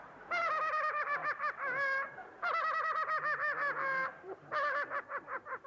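A man's high falsetto cackling laugh: fast runs of short, repeated hooting notes, in about four bursts with brief breaks between them.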